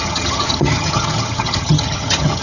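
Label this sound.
simmering pot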